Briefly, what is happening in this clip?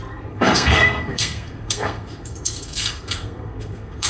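Kitchen items being handled on a countertop: several short bursts of rattling and knocking with a few sharp clicks, as containers and utensils are picked up and set down.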